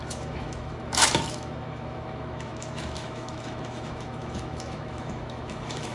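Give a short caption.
Close-miked sounds of seafood being pulled apart and eaten.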